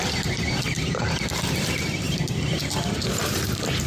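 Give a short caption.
Fishing tackle being worked while a fish runs with the line after taking a topwater frog lure: irregular clicks and scrapes from the reel and rod.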